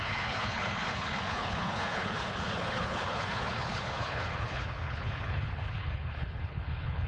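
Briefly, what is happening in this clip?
Boeing 737-800's CFM56-7B turbofan engines at takeoff thrust during the takeoff roll: a steady whine over a deep roar.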